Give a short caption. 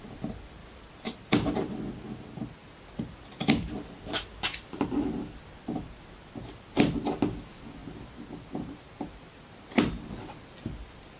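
Scissors snipping small notches into the curved seam allowance of a cotton pocket, to ease the curve.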